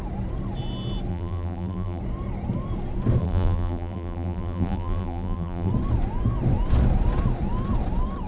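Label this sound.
siren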